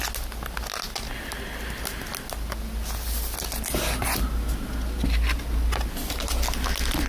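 Trading cards handled between the fingers: faint, scattered clicks and slides of card stock as the cards are flipped and sorted.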